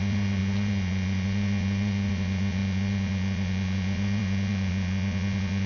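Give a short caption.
The electric motor of a cut-open Danfoss Maneurop MTZ100 refrigerant compressor, fed straight from the mains, humming with a loud, deep, unchanging tone. It is drawing close to 40 amps, and its overheating windings are smoking: the motor is burning out.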